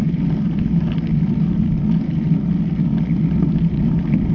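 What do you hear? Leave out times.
Steady, loud riding noise from a camera mounted on a mountain bike's handlebars rolling over a gravel track: a low rumble of tyre and frame vibration mixed with wind buffeting on the microphone, with a few faint knocks from the bumps.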